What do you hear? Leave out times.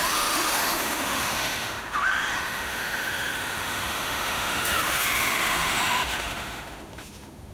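Electric RC monster truck motor whining, the pitch rising and falling with the throttle, over the noise of its tyres on the road and through snow.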